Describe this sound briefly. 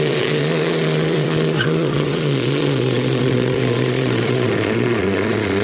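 Diesel engine of a sport-class pulling tractor running flat out while dragging a weighted pulling sled.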